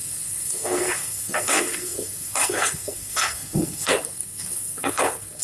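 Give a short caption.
Spatula stirring and tossing cooked vermicelli upma in a nonstick frying pan.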